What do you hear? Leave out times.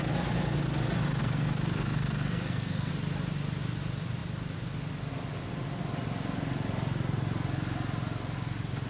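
A motor vehicle passing.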